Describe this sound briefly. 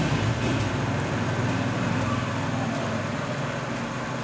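A motor vehicle passing by with a low rumble.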